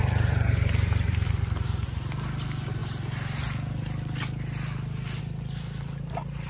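A steady, low engine drone with a fast, even pulse, joined in the second half by a few light clicks and rustles of leaves being handled.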